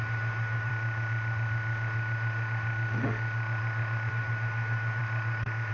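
A steady low hum with a thin, steady high whine above it, running evenly; a faint brief sound about three seconds in.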